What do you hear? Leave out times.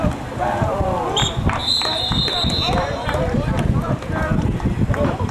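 Players and sideline voices shouting on a football field.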